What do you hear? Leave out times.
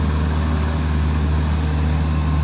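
Kobelco mini excavator's diesel engine running steadily while it digs.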